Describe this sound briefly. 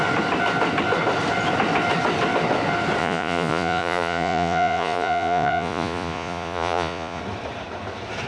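Kintetsu 5820 series electric train passing at speed, wheels clicking over the rail joints, with a level-crossing warning bell ringing a steady tone.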